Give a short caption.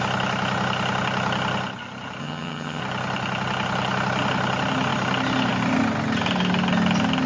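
Tractor engine running steadily.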